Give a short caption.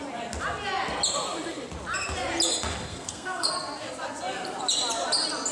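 A basketball bouncing on a hardwood gym floor as it is dribbled, with short high squeaks and voices echoing in a large hall.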